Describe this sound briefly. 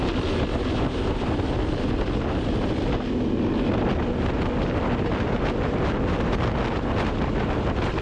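Wind buffeting the microphone over the steady running of a moving off-road vehicle's engine, a loud, unbroken rush.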